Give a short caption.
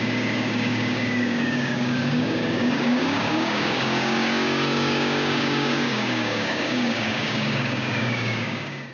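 543 cubic-inch big-block V8 of a Plymouth Superbird running on a chassis dyno under throttle.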